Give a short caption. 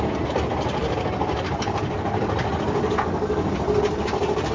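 Mine-train roller coaster cars running along the track, the wheels giving a steady loud clatter full of quick clicks and rattles.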